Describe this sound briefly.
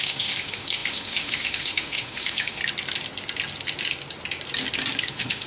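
Hot oil sizzling and crackling steadily as spinach cheese balls deep-fry in a metal kadai.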